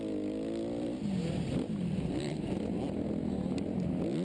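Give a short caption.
Suzuki RM-Z motocross bike's four-stroke single-cylinder engine at race pace, heard on board, revving up and dropping back over and over as the rider accelerates, shifts and rolls off around the track.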